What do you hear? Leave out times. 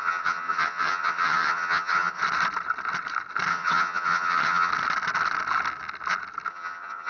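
Mountain bike rattling and clattering down a rocky slate trail, with a dense run of small knocks from the bike and tyres over stones and steps.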